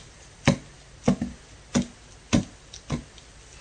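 Five light taps about every half second: a silicone pen mold filled with resin being tapped on the work board to make the resin run down and under the ink refill set inside it.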